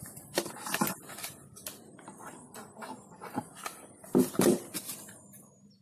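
Dry birch bark pieces rustling and clicking as they are picked from a box and handled against a plastic pot, with two sharp knocks in quick succession about four seconds in.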